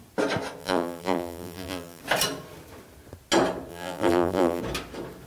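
Hand screwdriver tightening the sheet-metal screws that hold a dryer's mica heater housing, heard as several short bursts of clicking and scraping with pauses between them.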